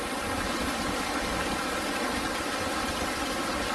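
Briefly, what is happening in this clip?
Small forest brook running high after rains, with a steady rush of water tumbling over rocks in small cascades.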